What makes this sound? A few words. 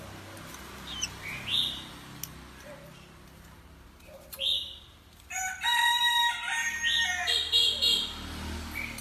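magpie-robin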